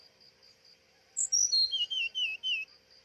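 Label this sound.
flycatcher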